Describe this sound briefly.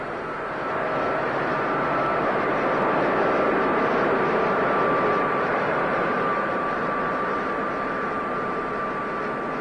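Motorized sprayer blowing a fine mist over trees.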